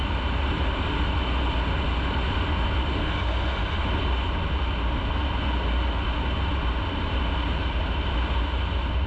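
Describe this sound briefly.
Motorcycle running at a steady road speed, its engine note mixed with wind noise over a strong deep rumble, even and unchanging.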